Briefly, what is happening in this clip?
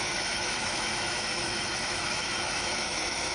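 Harbor Freight propane torch burning steadily with an even, constant hiss, its flame heating aluminum for brazing with aluminum brazing rods.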